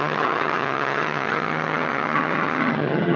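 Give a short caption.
Leyland single-deck bus engine running, its pitch falling and rising as it changes speed.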